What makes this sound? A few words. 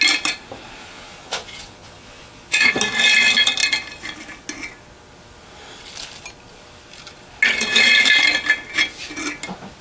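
spoon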